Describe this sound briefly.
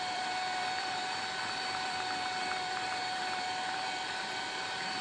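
Electric mixer motor running steadily with a whine.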